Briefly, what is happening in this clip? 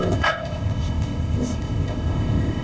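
Dishes clinking as they are gathered up after a meal: three sharp knocks of plates or glassware, the third the loudest and ringing briefly, over a low steady hum.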